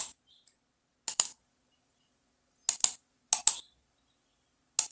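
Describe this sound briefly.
Computer mouse clicks: one click.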